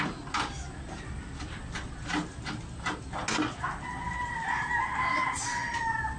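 Screwdriver and small screws clicking against metal as a motherboard is screwed into a steel PC case, a sharp click every half second or so. Over the last two seconds a long, level-pitched animal call is heard in the background.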